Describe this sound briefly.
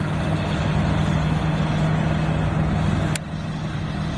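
Engine running steadily at a constant speed, a low even hum.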